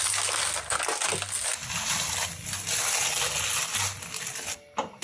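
Plastic noodle packaging crinkling and rustling as it is handled and the fresh noodles are pulled out of the bag. It is a dense, crackly rustle that dies away near the end.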